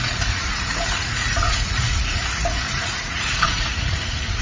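Green chilli, garlic and ginger paste sizzling steadily in hot oil in a nonstick frying pan, stirred with a wooden spatula that gives a few faint scrapes.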